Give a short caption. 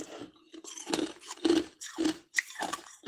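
Ice being bitten and crunched between the teeth.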